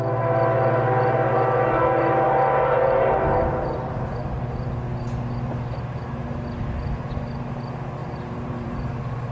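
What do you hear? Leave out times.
A CN freight train's diesel locomotive horn sounding as the train approaches.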